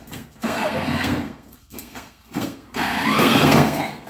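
Electric ride-on toy jeep's motor and gearbox whirring in stop-start bursts as the child drives it forward, loudest in the second half.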